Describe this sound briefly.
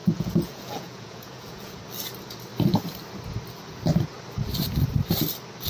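Shoes being handled and set down on a wooden table: an irregular run of soft knocks and rustles.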